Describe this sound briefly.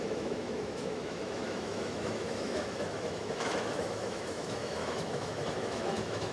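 Freight train of loaded intermodal container wagons rolling past on the rails, a steady rumble with occasional sharp clicks from the wheels.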